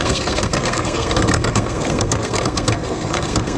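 Chain drive of a Grimme potato harvester running, with a fast, irregular clatter of sharp knocks over a low steady hum. The chain tensioner has play and knocks against its tensioning bolt, which is bent and can no longer be tightened.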